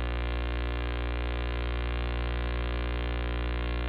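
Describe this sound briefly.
Steady electrical hum with many overtones, unchanging throughout.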